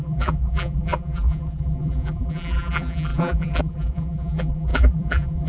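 A deck of oracle cards being shuffled by hand: an irregular run of short, soft card clicks and slaps.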